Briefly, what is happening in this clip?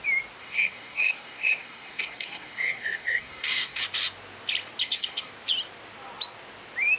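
Male green leafbird (cucak hijau) singing: a long, varied run of quick chirps, sharp rising and falling whistles and short trills, in phrases broken by brief pauses.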